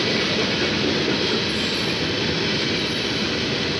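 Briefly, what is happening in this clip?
Freight train cars rolling past close by: a steady, unbroken noise of steel wheels running on the rails as covered hoppers and tank cars go by.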